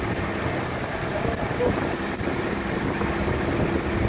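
Engine of a wooden outrigger boat running steadily while underway, a continuous low rumble with a steady hum, over wind and water noise.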